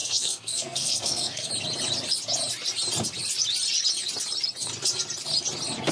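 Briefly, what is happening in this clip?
Budgerigars chirping and chattering nonstop in a busy, high-pitched twitter, with scattered short clicks.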